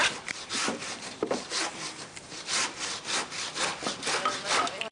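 A hand tool working wood in rhythmic rasping strokes, about three a second.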